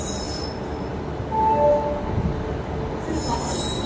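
Electric-hauled Indian Railways express train rolling in along the track: steady low rumble of wheels on rails, with brief high-pitched wheel squeals near the start and again near the end. A short two-note tone sounds about halfway.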